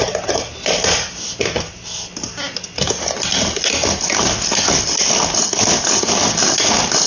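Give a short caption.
Hand-pulled mini food chopper in use: its pull cord is yanked over and over, giving a fast, even run of ratcheting, whirring strokes as the blades chop chilies and shallots.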